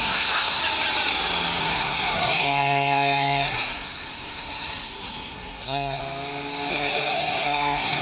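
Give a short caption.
Small two-stroke pocket bike engines revving hard, holding a high buzzing pitch in long pulls with brief dips where the throttle is eased.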